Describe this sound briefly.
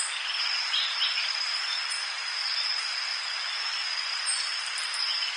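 Pre-dawn tropical insect chorus, with crickets trilling on one continuous high note over a dense hiss of calls.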